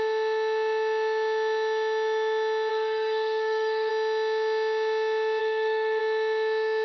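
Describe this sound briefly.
A fire station's alarm siren sounding the call-out for volunteer firefighters.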